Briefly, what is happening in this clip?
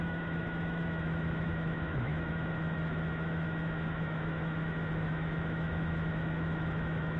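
JRC H8C quadcopter's motors and propellers running in flight, picked up by its onboard camera: a loud rushing noise with a steady low hum and a higher whine.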